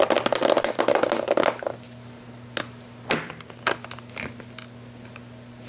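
Hollow plastic toy eggs clattering and knocking against each other as a hand rummages through a pile of them, then a few separate sharp clicks, the loudest about three seconds in, as one plastic egg is handled and snapped open.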